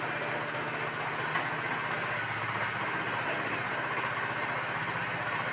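Horizontal livestock-feed mixer running steadily, its electric motor and gearbox turning the mixing shaft while mixed feed is let out of the side outlet into a sack. The machine sound is an even, fast pulsing hum.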